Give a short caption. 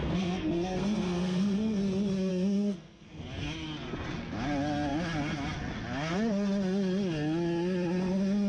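KTM 125 SX single-cylinder two-stroke dirt bike engine revving hard under riding, its pitch rising and falling with the throttle.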